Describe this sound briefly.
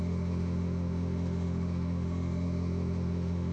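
Small outboard motor pushing a canoe, running at a steady, unchanging speed.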